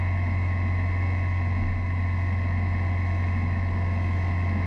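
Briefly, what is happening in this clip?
Motorboat engine running steadily at towing speed, over the rush of water churning in its wake.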